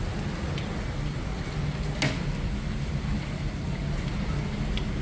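Heavy rain pouring steadily with a low rumble underneath, a few faint ticks and one sharp click about two seconds in; it cuts off abruptly just before the end.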